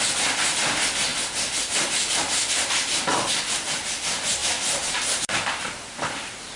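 Hands rubbing briskly back and forth on a patient's hip and lower back in a massage, an even rhythm of about five strokes a second that stops a little over four and a half seconds in.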